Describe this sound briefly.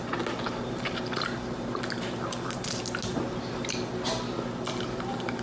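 Close-up eating of seafood-boil crab: scattered small cracks and clicks of shell being picked apart, with chewing and sucking meat from the shell. The cracks come in a few louder clusters, over a faint steady hum.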